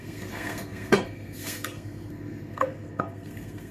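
A spoon knocking against a dish as BBQ chicken mixture is spooned out onto nachos: one sharp knock about a second in, then two lighter clinks near three seconds, the second ringing briefly.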